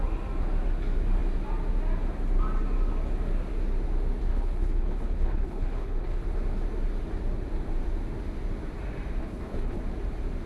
Dongmen - in the MRT Station